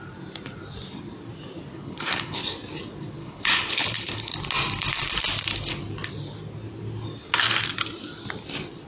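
Crisp fried potato wafers crackling and rustling as a hand stirs and crushes them on a plate, with the loudest, densest crackling from a little after three and a half seconds to about six seconds in and a shorter crackle near the end.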